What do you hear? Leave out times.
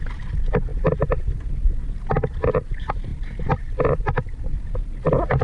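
Steady low rumble of an outrigger fishing boat at sea, with wind on the microphone. Several short, louder sounds break in at intervals.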